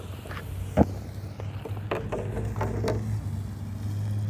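Lithium metal from a lithium metal battery reacting with water after being plunged into it: a hissing fizz broken by several sharp crackles and pops as it burns.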